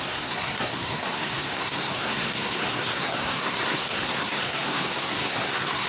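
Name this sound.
rain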